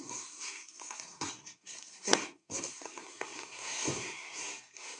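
Cardboard shipping box and its plastic packing strap being handled: rustling, crackling and scraping, with a few knocks and one loud sharp snap a little over two seconds in.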